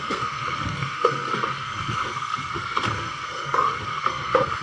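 Chicken feet frying in a pan with a steady sizzle, with light scrapes and knocks of the utensil against the pan as they are stirred.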